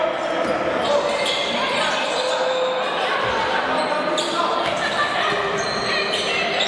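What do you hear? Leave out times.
Basketball game sound in a large hall: the ball bounced on the hardwood court in a run of dribbles early on, under voices of players and bench calling out throughout, with scattered knocks of play on the court.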